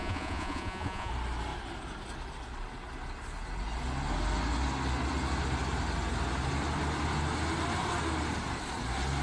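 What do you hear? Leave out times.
Heavy diesel engines of a wheel loader and a dump truck running, with the loader's engine revving up and down as it works its load of sand.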